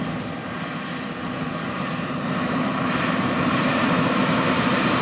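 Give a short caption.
2018 John Deere S780 combine, its 473 hp diesel engine and threshing machinery running under load while harvesting wheat.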